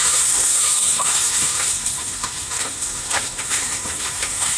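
Fish frying in hot oil, a steady sizzle that slowly grows quieter, with scattered light clicks and scrapes of a spatula as the fried fish are lifted out of the pan.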